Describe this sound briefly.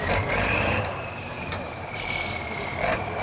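Tatra 6x6 trial truck's diesel engine labouring up a steep sandy slope.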